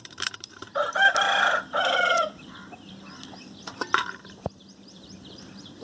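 A rooster crowing once about half a second in, a loud drawn-out call in two parts. Faint sharp snaps of cluster beans being broken by hand come before and after it.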